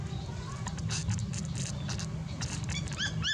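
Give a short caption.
Dry twigs and brush rustling and clicking as they are pushed aside, over a steady low rumble.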